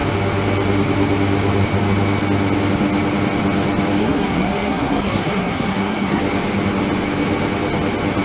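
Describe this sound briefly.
Ultrasonic cleaning tank with circulating water, running steadily: a continuous hiss and hum with several steady tones.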